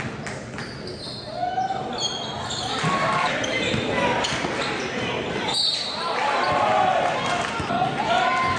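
Basketball bouncing repeatedly on a gym court during play, with players and spectators calling out in a large, echoing hall.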